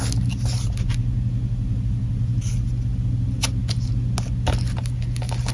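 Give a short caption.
Hands handling a Blu-ray case in its cardboard slipcover.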